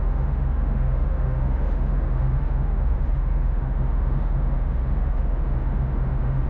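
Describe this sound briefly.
A car driving at highway speed: a steady, low rumble of engine and road noise that holds even throughout.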